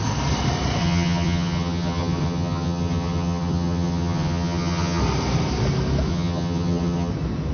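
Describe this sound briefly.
Car driving slowly through city traffic, heard from inside the cabin: a steady low engine and road rumble.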